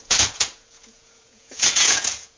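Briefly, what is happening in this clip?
Computer keyboard keys clicking.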